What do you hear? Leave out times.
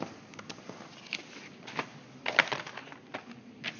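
Irregular clicks, taps and rustles of objects being handled.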